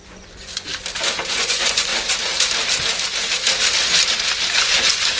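Compost being riddled through a round garden sieve: a dense pattering rattle of soil and grit shaking through the mesh and falling into a wheelbarrow, starting about half a second in.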